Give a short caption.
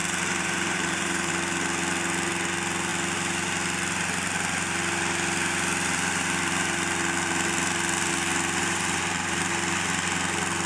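Engine of a small remote-controlled tracked crawler running steadily under load as it tows a modular home section.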